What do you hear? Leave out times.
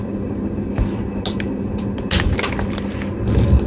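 A few sharp metallic clicks and faint handling noise from a Weihrauch air rifle's action as it is decocked.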